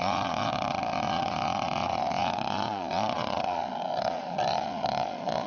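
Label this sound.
chainsaw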